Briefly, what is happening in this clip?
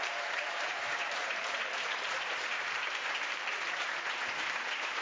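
A large audience applauding, many hands clapping together at a steady level.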